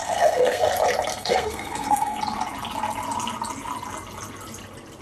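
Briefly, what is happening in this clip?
Water poured from a pitcher into a tall drinking glass, faint, its pitch rising as the glass fills.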